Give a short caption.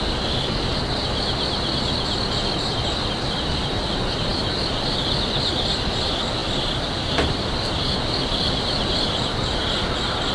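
A steady chorus of crickets chirping in a dense, pulsing trill.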